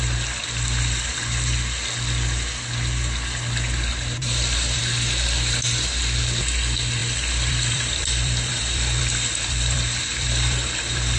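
Chicken and chopped tomatoes simmering over low heat in a wok, a steady sizzling hiss, with a few sharp clicks of a spatula against the pan around the middle. A low throb pulses about twice a second underneath.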